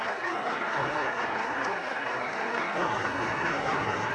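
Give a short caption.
Vertical milling machine running.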